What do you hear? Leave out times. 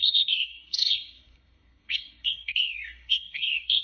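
A caged wambi songbird singing loud, rapid phrases of sharp chirping notes, many sliding down in pitch.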